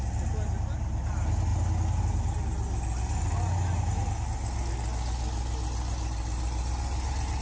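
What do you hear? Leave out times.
Ram TRX's supercharged 6.2-litre Hemi V8 idling with a steady low rumble, blipped a little now and then.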